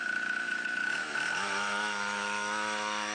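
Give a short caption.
Small two-stroke engine of a pocket dirt bike being started: a few short coughs and bursts.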